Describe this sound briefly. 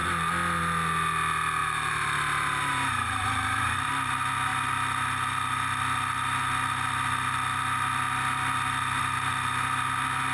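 Aprilia Tuono Factory motorcycle engine running hard on track, heard from an onboard camera on the bike.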